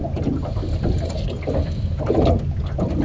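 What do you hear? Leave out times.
Striped bass flopping in a landing net on a boat deck.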